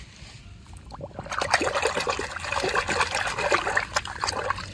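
Water splashing and trickling as a hand swishes a small toy train around in a shallow pool of water to rinse it, starting about a second in.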